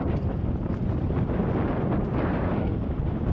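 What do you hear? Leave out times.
Wind rushing over a helmet-mounted action camera's microphone during a fast mountain-bike descent of a rocky trail. Constant rattle and knocks run through it from the 2017 Scott Gambler 720 downhill bike's tyres striking rocks and its frame and drivetrain chattering.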